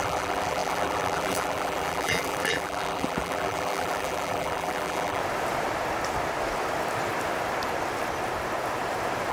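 Two short, sharp clinks a little under half a second apart, the second louder, over a steady rushing background noise.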